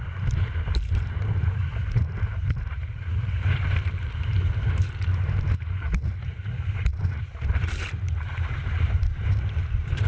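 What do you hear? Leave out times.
Wind and water rushing over a surfboard-mounted action camera, heard as a steady low rumble with hiss and scattered splashes, as the board paddles and rides through white water.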